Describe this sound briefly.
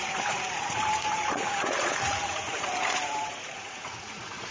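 A crowd of netted fish thrashing and splashing in shallow water, with repeated sharp splashes as they are grabbed by hand.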